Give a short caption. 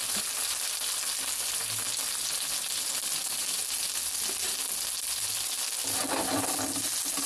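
A tortilla dipped in red chile adobo sizzling as it fries in a thin layer of oil in a nonstick pan: a steady hiss.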